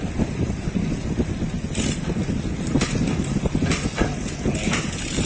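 Mountain bike drivetrain running on a work stand: the chain turning over a new Shimano Deore M4100 11–42 ten-speed cassette, with several sharp clicks as the rear derailleur shifts the chain across the sprockets.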